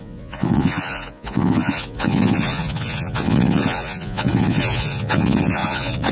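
Two-stroke chainsaw's recoil starter pulled about seven times, roughly once a second, each pull spinning the engine briefly. The spark plug is out and grounded on the cylinder for a spark test, and it is sparking.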